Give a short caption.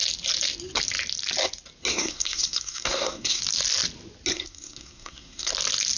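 Chopsticks stirring and tossing sesame-oil-dressed thin wheat noodles (somyeon) through saucy spicy stir-fried cuttlefish on a sizzling plate.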